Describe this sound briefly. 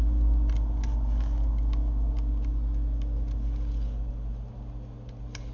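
Small clicks and taps of tweezers and fingers working a laptop fan's cable connector on the motherboard.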